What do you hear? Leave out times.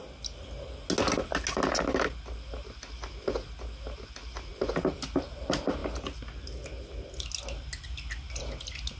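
Brass lamp burner parts dipped, swished and lifted out of a plastic bucket of liquid with wooden tongs: splashing and dripping with small clicks of metal and tongs against the bucket.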